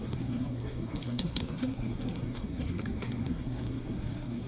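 Small wet squishing and clicking sounds as a fork prods juicy cooked chicken wings in their pan, with one sharper click about one and a half seconds in, over a steady low hum.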